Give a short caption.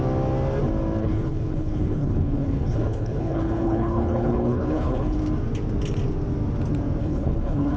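Ferrari F12berlinetta's naturally aspirated 6.3-litre V12 pulling hard from inside the cabin, its pitch climbing under acceleration and dropping at each gear change, several times over. A few sharp ticks cut through now and then.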